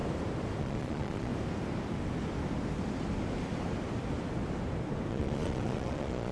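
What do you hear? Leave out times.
Ocean storm sound: heavy, large waves and high wind blending into one deep, steady rushing noise.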